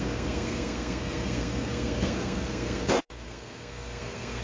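Steady hum of air conditioning and room noise with a faint steady tone, broken by a sudden brief dropout a little over three seconds in, after which it comes back quieter and swells again.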